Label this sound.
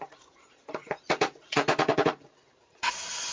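band saw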